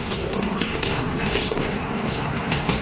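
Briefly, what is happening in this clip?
Ring-necked parakeet gnawing and crunching at a round object held in its foot.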